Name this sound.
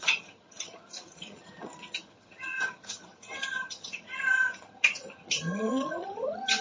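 cat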